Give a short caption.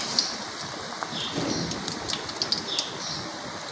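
Pakoras deep-frying in hot oil in a wok: a steady sizzle with frequent crackles and pops.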